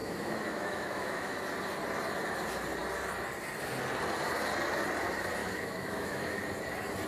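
Gas blowtorch flame burning steadily, a continuous even rushing noise.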